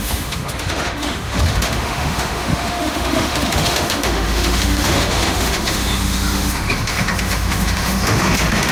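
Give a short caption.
Volvo Octo automated side-loader garbage truck working a cart: the diesel engine runs, its pitch rising and falling as the hydraulic arm lifts and tips the cart. Air brakes hiss, and there are sharp bangs of the cart and arm.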